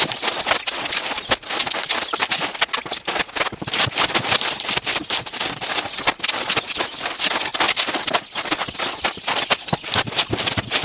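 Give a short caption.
Rapid, irregular footsteps and knocks from someone hauling 50-lb paper feed sacks and dropping them onto a wooden pallet stack, the sound sped up along with the footage.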